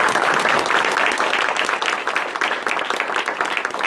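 Audience applauding, loudest at first and thinning gradually toward the end.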